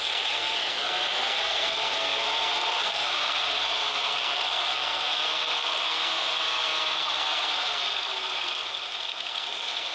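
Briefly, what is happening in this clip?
A 1980 UAZ off-roader's engine revving under load in deep snow.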